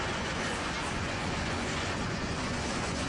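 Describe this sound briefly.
Intermodal container freight train rolling past, its wagons rumbling and clattering over the rail joints.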